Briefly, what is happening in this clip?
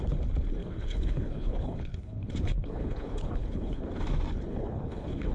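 Fuji Addy 1.5 mountain bike running fast down a dirt forest trail: steady tyre noise on dirt and stones, with the bike rattling and knocking over bumps throughout.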